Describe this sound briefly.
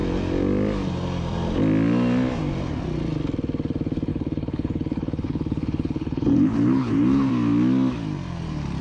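Dirt bike engine being ridden over rough ground, its revs rising and falling in several surges as the throttle is worked.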